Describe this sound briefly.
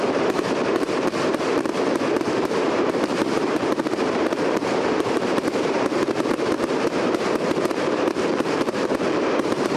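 A firework cake (battery) firing without a break: a dense, continuous stream of shots, bursts and crackle.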